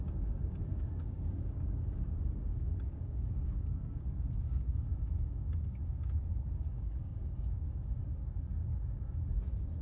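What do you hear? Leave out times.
A car driving, heard from inside the cabin: a steady low rumble of engine and road noise.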